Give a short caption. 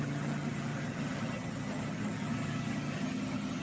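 Mitsubishi Canter truck's diesel engine idling steadily.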